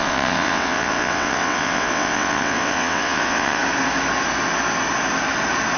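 YCM Supermax 4-axis CNC vertical machining center running a program without cutting anything: its spindle turning at about 1,600 RPM with a steady hum and a held low tone.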